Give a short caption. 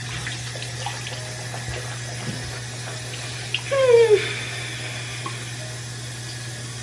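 Bathroom tap running steadily into a sink over a steady low hum.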